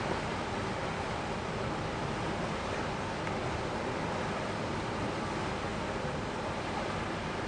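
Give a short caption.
Steady rushing of wind and water heard from the deck of a moving ship, an even hiss with no breaks.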